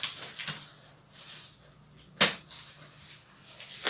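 A rolled rug being unwrapped and handled: scattered rustles and short knocks, with one sharp knock about two and a half seconds in and another near the end.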